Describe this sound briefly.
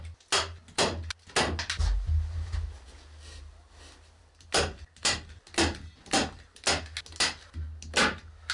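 Hand staple gun firing over and over, sharp snaps in quick runs of several, fastening mineral-wool insulation batts to wooden wall studs. Between the runs there is soft rustling and a few dull knocks as the batts are pressed into place.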